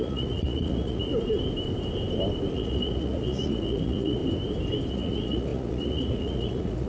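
Insects chirping in a steady, high-pitched pulsing trill over low outdoor background noise and faint distant voices, with a couple of soft clicks a little under a second in.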